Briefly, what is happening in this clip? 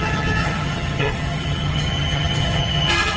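Vehicle horns honking over a steady low rumble of traffic.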